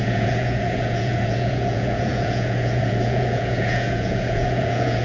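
A steady low hum under an even background hiss.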